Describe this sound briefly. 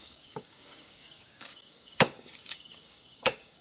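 Large knife chopping roasted whole goat meat and bone on a wooden chopping block.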